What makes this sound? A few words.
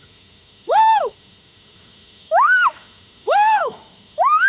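bird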